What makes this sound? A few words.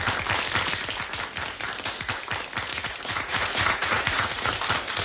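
applause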